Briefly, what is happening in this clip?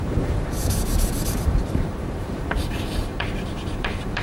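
Chalk writing on a chalkboard, faint.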